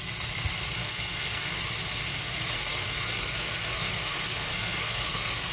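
Beef bacon sizzling as it is laid into a preheated nonstick sauté pan. The sizzle comes up as the strip goes in and then holds steady.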